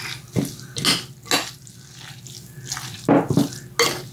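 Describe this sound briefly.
A fork mixing chicken salad in a glass bowl: irregular sharp clinks of the fork against the glass, about a dozen, with fainter scraping ticks between.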